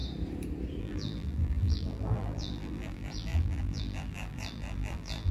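A small bird repeating a short, high chirp that slides downward, about once every two-thirds of a second. A quick run of faint clicks comes in the middle, over a low rumble.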